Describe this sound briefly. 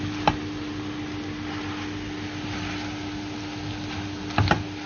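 Shrimp, scrambled egg and leek sizzling in a frying pan while a spatula stirs and scrapes through it. The spatula knocks sharply against the pan several times, over a steady low hum.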